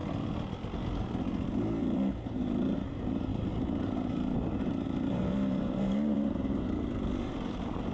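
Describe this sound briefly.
Two-stroke dirt bike engine being ridden hard on a trail.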